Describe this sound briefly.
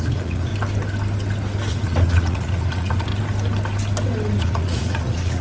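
Water trickling in a reef aquarium's circulation over a constant low pump hum.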